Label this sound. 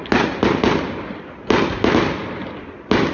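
fireworks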